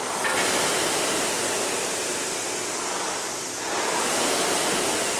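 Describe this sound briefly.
Indoor rowing machine's flywheel whooshing as it is rowed, swelling with each pull.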